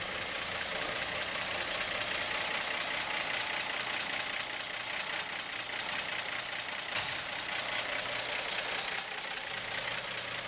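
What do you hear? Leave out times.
Stock 1959 GMC pickup's inline-six engine idling steadily.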